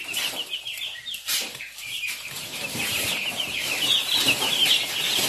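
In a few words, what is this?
chick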